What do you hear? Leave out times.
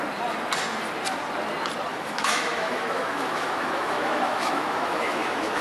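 Street ambience of indistinct voices of passers-by talking over a steady background hum, with a few sharp clicks.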